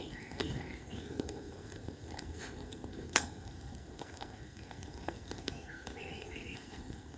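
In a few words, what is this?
charcoal fire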